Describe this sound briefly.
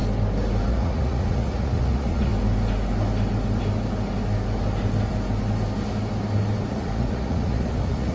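Steady low mechanical hum of commercial kitchen equipment.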